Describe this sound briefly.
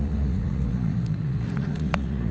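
A steady low engine hum whose pitch shifts slowly up and down.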